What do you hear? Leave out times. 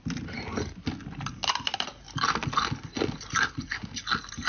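Ice being bitten and chewed close to the microphone: a rapid, irregular run of sharp crunches and cracks as the frozen pieces break between the teeth.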